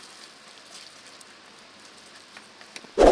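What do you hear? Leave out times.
Thick tomato-onion masala sizzling steadily in a non-stick pan.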